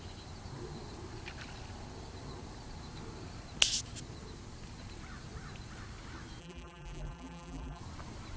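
Steady low outdoor rumble with a few faint bird calls, and one sharp click about three and a half seconds in that is the loudest sound.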